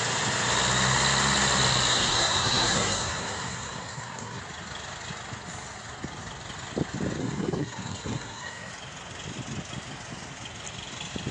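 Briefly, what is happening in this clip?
Universal 650 tractor's four-cylinder diesel engine running, its pitch shifting up and down.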